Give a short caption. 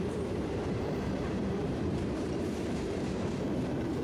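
Freight train cars rolling past close by: a steady rumble of steel wheels on rail with clicking over the rail joints and a steady low hum.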